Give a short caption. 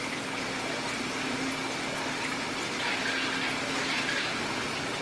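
Steady hiss of aquarium water and equipment running.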